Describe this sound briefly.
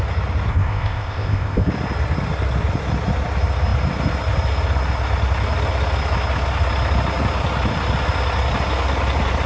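Diesel engine of a Mack CHU613 semi-tractor idling steadily, a low even rumble.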